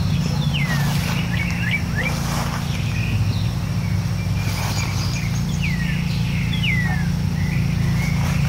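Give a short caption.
Outdoor ambience: a steady low hum underneath, with a bird calling in short downward-sweeping chirps several times, and a few soft scuffs or knocks.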